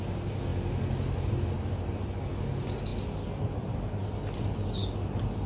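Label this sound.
bird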